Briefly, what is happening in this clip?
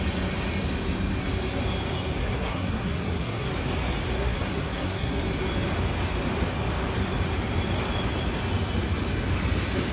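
Freight train cars rolling past a grade crossing at speed, a steady rumble of wheels on rail that keeps on without letting up.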